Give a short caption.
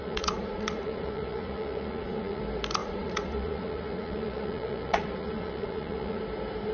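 Steady hum and fan-like hiss of equipment in a small room, with five light clicks.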